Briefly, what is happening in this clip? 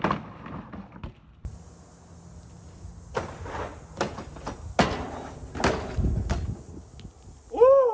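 BMX bikes landing on and knocking against wooden benches during tricks: a run of separate sharp knocks and clacks, with short shouts between them.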